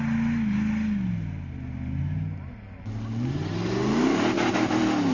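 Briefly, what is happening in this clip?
Mitsubishi Pajero off-road trial truck's engine revving hard in mud.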